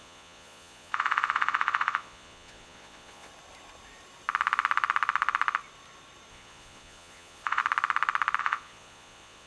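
Hairy woodpecker drumming: three even, rapid rolls of about a second each, a few seconds apart.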